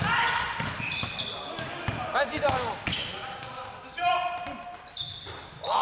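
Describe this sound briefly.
Live basketball game sounds: a ball bouncing on a hardwood gym floor with repeated short knocks, mixed with players' shouts and calls.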